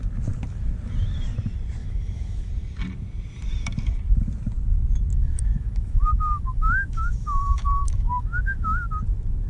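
A person whistling a short tune, a string of wavering notes starting about five and a half seconds in and lasting about three seconds, over low wind rumble on the microphone.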